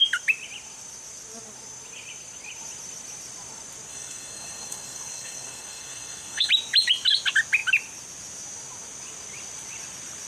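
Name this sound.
bulbul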